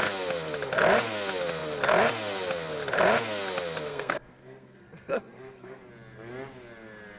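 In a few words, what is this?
scooter engine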